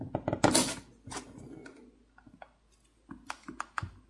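A suction cup and a plastic pry pick being worked against a phone's glass screen and frame to start lifting the screen: a dense burst of clicks and rubbing in the first second, then scattered sharp clicks near the end.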